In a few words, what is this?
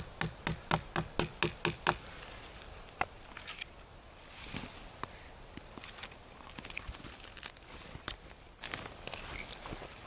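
hammer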